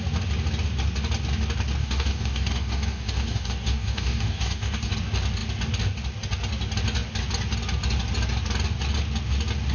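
V8 engine of a late-1970s Pontiac Firebird Trans Am idling with a steady low exhaust rumble as the car creeps slowly past.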